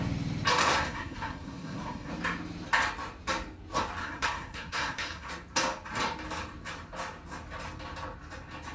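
Small metal clinks and knocks as a bolt and nut are fitted by hand into the steel side leg and brace of a treadle sewing-machine stand. It is an irregular run of short taps, more frequent from a few seconds in.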